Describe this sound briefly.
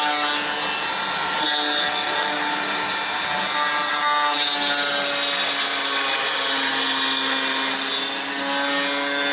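CNC router spindle whining steadily as its bit carves star shapes into painted wood boards.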